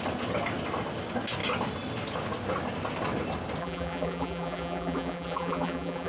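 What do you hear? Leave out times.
Hands working a rolled-out sheet of dough on a stone rolling board, spreading flour over it and folding it: soft rubbing and light taps over a faint steady hiss.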